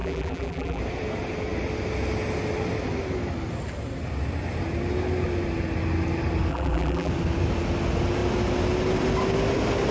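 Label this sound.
truck engine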